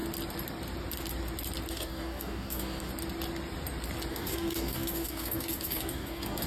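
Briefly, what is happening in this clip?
Steady low hum with a held tone, and many small clicks and jingles scattered throughout.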